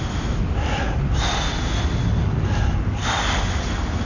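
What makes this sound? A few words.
breathing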